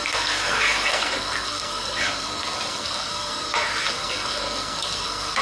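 Thin soup being stirred round a nonstick pot with a spatula: liquid sloshing and swirling, with a couple of light knocks of the spatula against the pot, one about four seconds in and one near the end.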